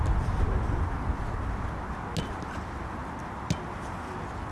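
A football being struck three times at a training session, sharp single thuds at the start, at about two and a half seconds and near four seconds, over a low outdoor rumble that fades after the first second or so.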